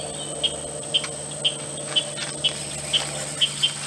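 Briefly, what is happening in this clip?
A frog calling.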